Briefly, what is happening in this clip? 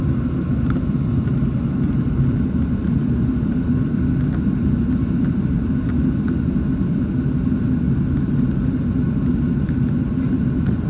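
Cabin noise of a Southwest Airlines Boeing 737 during the climb after takeoff: a loud, steady low rumble of the jet engines and rushing air, with a faint steady whine above it.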